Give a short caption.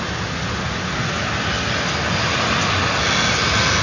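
City street traffic: motor scooters and cars passing, a steady low rumble.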